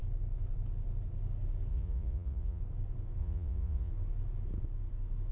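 Shuttle bus running with a steady, loud low engine rumble.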